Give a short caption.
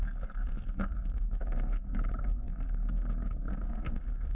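Trek Remedy 9 full-suspension mountain bike descending a dirt trail at speed: a steady rush of wind on the bike-mounted camera's microphone, with constant rattling and knocking from the bike and tyres over the rough ground.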